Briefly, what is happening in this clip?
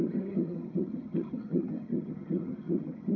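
Fetal heart monitor's Doppler speaker playing the baby's heartbeat.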